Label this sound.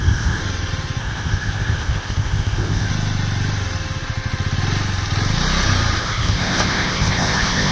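motorcycle engine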